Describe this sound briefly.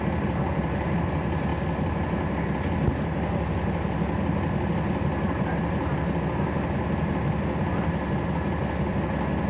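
Cummins ISL9 diesel engine of a NABI 40-SFW transit bus, heard from inside the bus cabin, running steadily with its pitch holding level and a thin steady whine over the hum.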